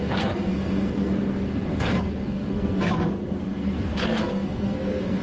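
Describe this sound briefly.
Case 580N backhoe loader's diesel engine running steadily while its hydraulics lower the stabilizers and work the backhoe boom.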